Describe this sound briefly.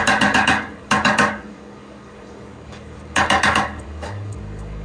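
Metal-tipped rod rapidly tapping the rusty steel barrel of an old bicycle pump, knocking rust loose.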